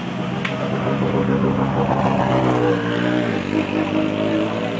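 Volkswagen Polo GTI R5 rally car's turbocharged four-cylinder engine running at low revs as the car rolls past close by. It grows louder, then its note drops about three and a half seconds in as the car pulls away.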